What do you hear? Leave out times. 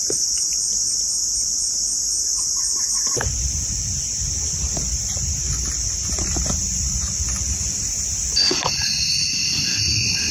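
Late-summer insect chorus: a steady high buzzing trill with a fine pulse.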